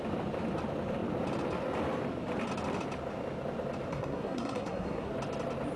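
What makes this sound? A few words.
bus engine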